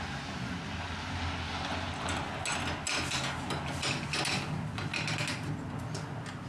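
A cluster of light metal clicks and knocks between about two and a half and five and a half seconds in, as a thin metal tie bar is fitted down over the bolts of a chainsaw mill's aluminium end bracket. A faint steady hum runs underneath.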